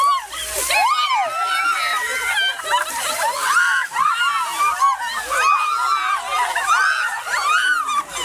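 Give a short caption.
Buckets of ice water splashing onto a group of people, who shriek and yell in high, sliding voices as the cold water hits them.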